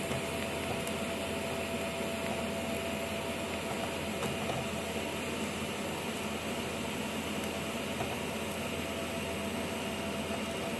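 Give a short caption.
TIG welding arc running continuously as a bead is laid along a steel sleeve: a steady hiss with a faint steady tone underneath.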